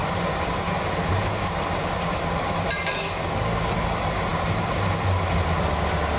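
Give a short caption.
Dal vadas deep-frying in hot oil, a steady sizzle over a low rumble.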